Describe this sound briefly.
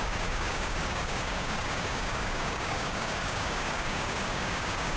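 Steady rushing outdoor noise: an even hiss with a low, unsteady rumble beneath.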